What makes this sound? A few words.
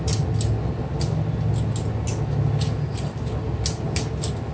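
hand tools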